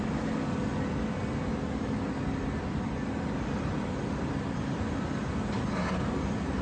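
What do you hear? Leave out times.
Horizontal hydraulic baler running.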